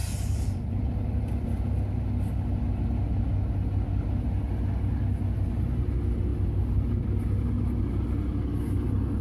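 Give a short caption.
1965 Autocar tow truck's six-cylinder turbo diesel engine idling steadily.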